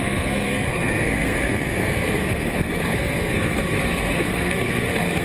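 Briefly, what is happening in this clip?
2007 Ducati Monster S4RS's 998 cc L-twin with Termignoni exhausts running under way, with wind noise on the microphone.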